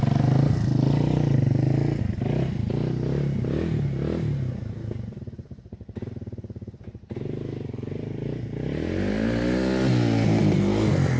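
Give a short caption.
Yamaha Timberwolf 250 ATV's single-cylinder four-stroke engine running and revving as it is ridden along a dirt trail.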